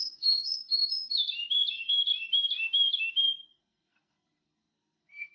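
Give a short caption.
Kutilang emas (black-crested bulbul) singing: fast runs of repeated clear whistled notes in two long bouts.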